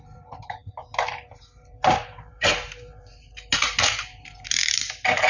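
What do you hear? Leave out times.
Rapid clicks and rattles from an induction cooktop power board and its aluminium heatsink being handled on a workbench, with metal snips picked up and set down.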